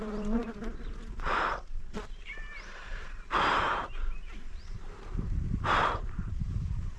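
A man breathing hard: four heavy exhalations about two seconds apart, the climber's panting high in a tree, with bees buzzing around him.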